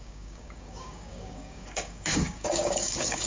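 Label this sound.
frying food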